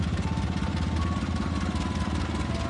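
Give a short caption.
CC 201 diesel-electric locomotive's engine running with a heavy low throb as it hauls a train away.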